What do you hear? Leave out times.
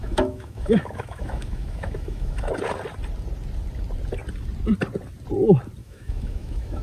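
Hands digging and squelching in a muddy, water-filled hole in wet ground while feeling for fish, with several short murmured vocal sounds from the digger.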